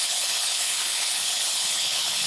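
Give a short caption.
Electric angle grinder with a cut-off wheel running steadily under load, grinding through steel to cut off a stuck bolt on the lawn cart's tongue.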